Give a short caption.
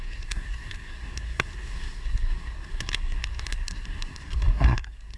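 Motorcycle riding through heavy rain, heard on its camera microphone as a steady low wind rumble with raindrops ticking on the camera.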